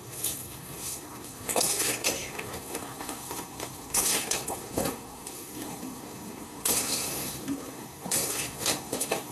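Spatula scraping and knocking against a steel kadai as fried rice is stirred and turned, about ten sharp strokes at uneven intervals over a faint sizzle of frying.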